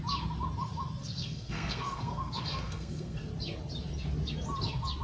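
Small birds chirping in the background: many short, high, downward-sliding chirps, with a few brief warbling notes lower down, over a low steady hum.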